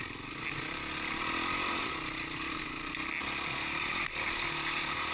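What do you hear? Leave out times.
Dirt bike engine running under load on a steep trail climb, its note rising and falling with the throttle, with scattered short knocks and clatter from the bike over the rough ground.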